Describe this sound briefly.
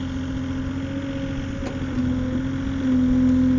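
Yanmar B32 mini excavator's diesel engine running steadily as it digs.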